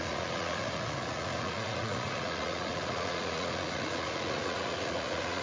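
Diesel engine of a heavily loaded Hino Euro 4 truck running steadily as it drives slowly past, a deep, even drone.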